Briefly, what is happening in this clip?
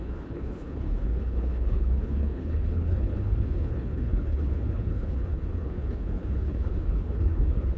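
Inside a moving car.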